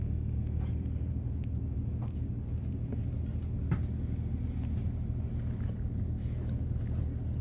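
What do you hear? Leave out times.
Regional train heard from inside the carriage, running over the station tracks with a steady low rumble and a few sharp clicks and knocks from the wheels.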